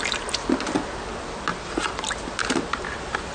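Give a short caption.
Metal slotted skimmer working through a bucket of soaking wheat, scooping floating husks and debris off the water: irregular light clicks and small wet splashes and drips.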